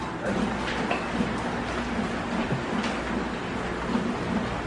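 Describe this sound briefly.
Kitchen clatter: a metal spoon knocking and scraping in a rice cooker's inner pot and bowls, a scattered series of sharp clinks over a steady background noise.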